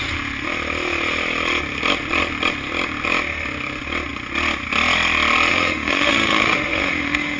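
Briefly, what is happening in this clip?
Kawasaki KFX 400 quad's single-cylinder four-stroke engine revving up and down as it is ridden over a rutted dirt track, heard from a camera on the machine or rider, with wind rushing over the microphone.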